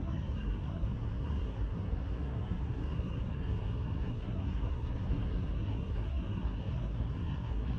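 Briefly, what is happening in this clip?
Running noise inside the cabin of a Shinkansen Kamome train at speed: a steady heavy rumble with a faint steady whine on top.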